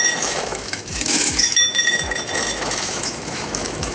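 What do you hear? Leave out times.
A stainless-steel measuring cup repeatedly scooping dry cereal from a plastic bag and tipping it into a large stainless stock pot. The cup clinks and rings against the metal several times, with cereal rattling into the pot and the bag rustling.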